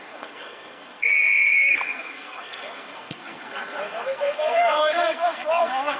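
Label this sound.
referee whistle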